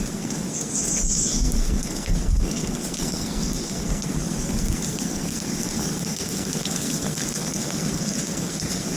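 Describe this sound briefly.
Steady rain in a forest, with scattered drops pattering and dripping.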